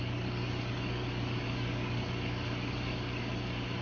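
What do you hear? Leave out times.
Steady low hum and hiss of a running aquarium's equipment.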